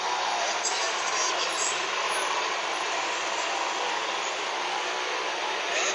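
Steady street traffic noise, with motorcycle engines passing on a busy road.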